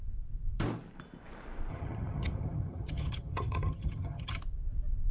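A single shot from a Marlin 336 lever-action rifle in .30-30 Winchester about half a second in, with a long echo. It is followed a couple of seconds later by a quick series of metallic clicks and clinks as the lever is worked to eject the spent case and chamber the next round.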